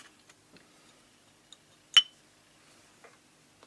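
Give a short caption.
Irregular small metal clicks, taps and scrapes of hand tools and the parts of a 1930s Orlik 153 petrol lighter against a steel tray and a bench vise, during the lighter's disassembly.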